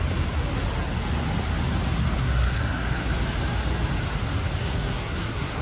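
Steady outdoor noise of a large fountain's spray splashing into its basin, mixed with a low hum of city traffic.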